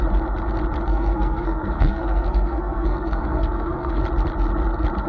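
Hiboy S2 Pro electric scooter riding over rough pavement: a steady rumble with wind noise on the microphone, and frequent small clicks and rattles.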